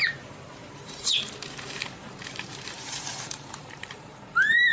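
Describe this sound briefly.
Newborn macaque infant crying in high-pitched, arched calls.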